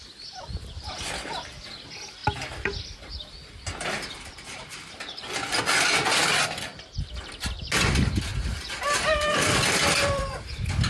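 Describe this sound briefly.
Scraping, rattling and knocks of a rusty corrugated metal sheet and a wooden plank being handled and propped against a cinder-block wall, in several bursts.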